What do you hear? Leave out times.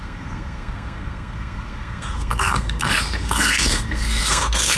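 Animal calls.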